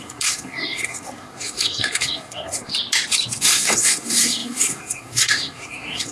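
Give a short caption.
A bundle of copper magnet wire rubbing and clicking against the slots and insulation paper as it is hand-fed into an electric motor stator: rapid irregular scratches and ticks.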